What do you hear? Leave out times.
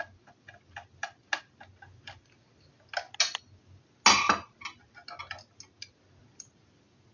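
Small clicks and ticks of a screwdriver working a screw in a toy train engine's plastic chassis and of the plastic parts being handled.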